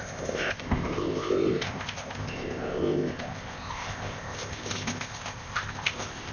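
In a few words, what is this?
pigeon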